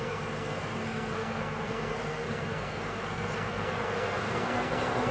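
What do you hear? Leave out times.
Caterpillar excavator's diesel engine running steadily while the machine digs.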